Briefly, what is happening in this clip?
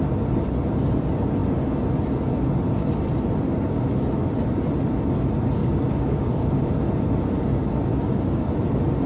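Steady cabin noise of an airliner in flight, an even mix of engine and airflow noise that is mostly low.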